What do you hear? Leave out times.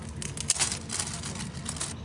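Kitchen scissors snipping raw shrimp shells, heard as short crisp clicks, mixed with a clear plastic bag crinkling and rustling in bursts.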